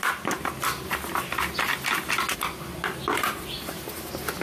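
A screwdriver turning screws into the back of a plastic power strip, giving an irregular run of clicks and small plastic knocks.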